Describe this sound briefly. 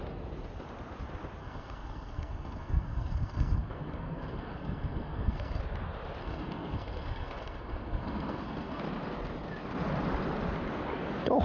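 Wind buffeting the microphone over lapping shallow seawater, with a spinning fishing reel being cranked to bring in the line.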